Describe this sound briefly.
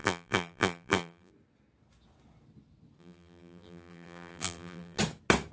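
Hand hammer striking a mild-steel bar on an anvil during forging.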